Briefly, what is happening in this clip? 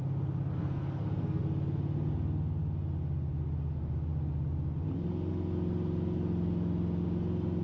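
7.0-litre LS7 V8 engine of a restomod 1967 Chevy C-10 pickup running steadily while the truck drives along, its pitch rising and falling a few times with the throttle.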